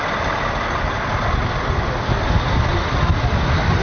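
Heavy truck pulling a low-loader trailer drives past close by: loud, steady engine rumble mixed with tyre and road noise.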